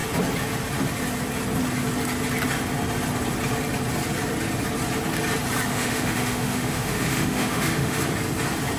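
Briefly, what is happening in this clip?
Plastic injection moulding machine running with a steady, even hum over a busy mechanical clatter.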